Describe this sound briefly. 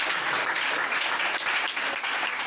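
Audience applauding: many hands clapping densely.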